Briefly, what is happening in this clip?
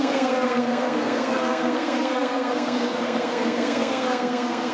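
Super GT GT500 and DTM race cars, two-litre turbocharged four-cylinder engines, passing one after another at full speed down the main straight. Each engine's pitch falls as it goes by, and the next car's note overlaps the last.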